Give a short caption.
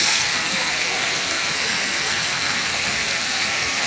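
Steady rushing hiss of a twin-stream waterfall pouring down a rock face.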